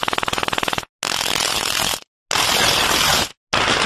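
Heavily distorted, effects-processed logo audio chopped into pieces about a second long, each cut off abruptly by a short silence. The first piece is a rapid buzzing stutter of evenly spaced clicks. The next three are bursts of harsh noise.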